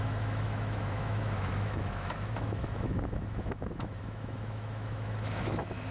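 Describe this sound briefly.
Case 580K backhoe's four-cylinder diesel engine running steadily while the backhoe boom and bucket are worked.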